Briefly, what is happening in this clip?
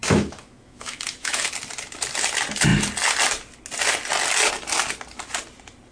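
Foil wrapper of a card pack being torn open and crinkled by hand.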